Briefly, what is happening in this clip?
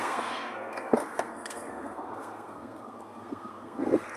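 Traffic passing on a highway, cars going by in swells of road noise.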